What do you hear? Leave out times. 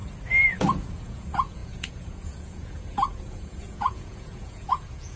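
Caged white-breasted waterhen calling.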